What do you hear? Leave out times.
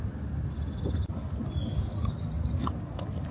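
A dog chewing and crunching, with short clicking bites, over a low rumbling background. Birds sing short high trills now and then.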